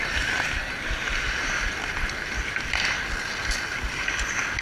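Ice hockey skate blades scraping and carving the ice in a steady hiss of strides, with a few sharp clicks, the loudest near the end.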